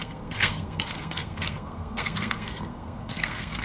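A fork prodding and lifting crisp deep-fried dough bites on a paper towel: a series of short crackles and paper rustles, the sharpest about half a second in.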